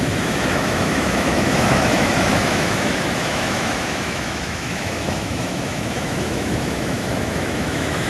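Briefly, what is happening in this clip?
Ocean waves breaking on a sandy beach and washing up the shore: a steady rush that swells and eases as each wave comes in.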